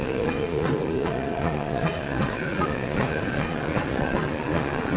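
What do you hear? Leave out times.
Steam locomotive of the Disneyland Railroad running along the track, heard from inside its cab: a steady, loud rumble and clatter of wheels and machinery with frequent clicks and some hiss.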